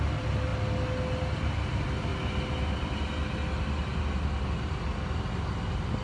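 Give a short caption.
Side-by-side UTV engines running as the vehicles drive slowly past.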